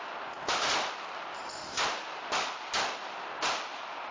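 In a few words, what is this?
handgun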